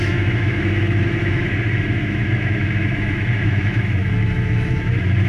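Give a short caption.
Fendt 724 tractor's six-cylinder diesel engine running steadily under load as it pulls a six-furrow plough, heard from inside the closed cab as an even, low drone.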